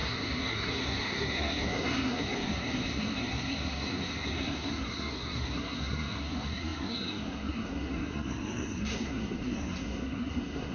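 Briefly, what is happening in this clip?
London Underground S stock train, its motors whining down in pitch as it slows, over a steady rumble and a high steady squeal from the wheels.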